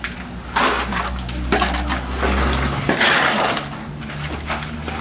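A hoe scraping and chopping through wet cement mix on a concrete floor, in repeated strokes every second or two, over a low steady hum.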